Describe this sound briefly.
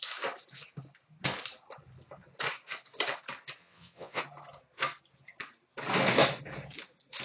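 Foil trading-card pack wrappers crinkling and tearing as packs are ripped open and the cards handled: an irregular run of sharp crackles and rustles.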